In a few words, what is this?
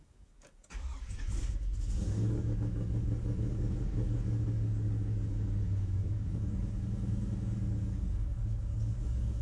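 truck engine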